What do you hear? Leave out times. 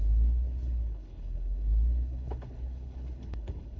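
Off-road vehicle's engine rumbling in low gear as it crawls over rock ledges, swelling several times as it is given throttle to climb. A few sharp knocks and clunks cut through.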